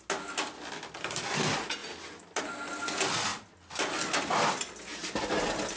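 An overhead hoist running in about three stop-start bursts as it lifts a Gardner diesel engine on its pallet, with knocks and creaks as the engine and pallet tip upright.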